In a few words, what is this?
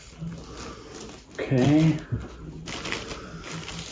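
plastic wrap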